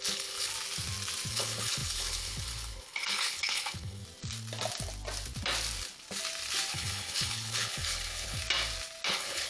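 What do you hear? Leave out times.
Fried rice sizzling on a flat-top griddle, with a metal spatula scraping and clacking against the hot steel in irregular bursts as the rice is stirred and chopped.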